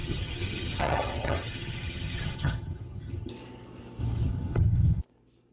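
Kitchen tap running into the sink, with a couple of sharp dish knocks about half a second in. The water stops a little before two and a half seconds in, and a loud, low thump follows near the end.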